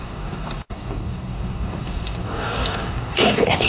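Close-miked chewing of grilled chicken, with soft mouth clicks. The sound cuts out for an instant about a second in. Louder mouth and breath noises come in near the end.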